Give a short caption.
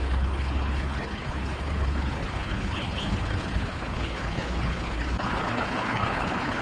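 Heavy semi-truck's diesel engine running as it hauls a large boat on a multi-axle low-loader trailer.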